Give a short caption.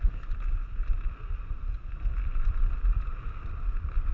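Mountain bike riding fast down a dirt singletrack: wind buffeting the microphone over a low rumble of tyres on dirt, broken by several sharp knocks and rattles as the bike hits bumps.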